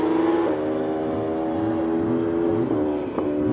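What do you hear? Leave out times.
Turbocharged Pro Street drag-racing motorcycles. First a pair running away down the strip with falling pitch.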